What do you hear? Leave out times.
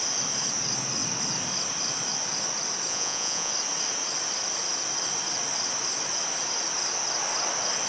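A steady, high, finely pulsing chorus of crickets on a summer night.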